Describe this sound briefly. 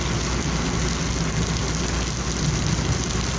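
Steady rain falling on a metal canopy roof and wet concrete, a continuous hiss.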